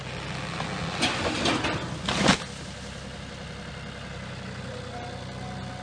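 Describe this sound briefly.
A John Deere utility tractor's diesel engine runs steadily while its loader pushes on a dead tree snag.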